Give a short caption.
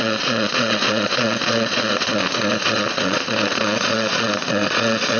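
Pulsed MIG welding arc laying a bead with 70-30 copper-nickel wire: a steady buzz with a fast, even pulse.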